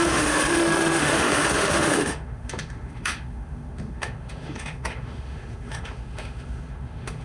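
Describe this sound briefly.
A 1961 Singer 503A sewing machine running steadily, sewing a straight twin-needle seam.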